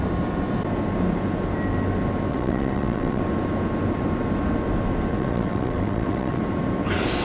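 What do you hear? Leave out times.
Electric train at a station: a steady hum.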